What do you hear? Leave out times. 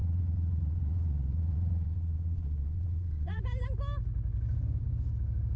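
Side-by-side UTV engine running with a steady low drone, its revs rising and falling a few times as it drives through grass.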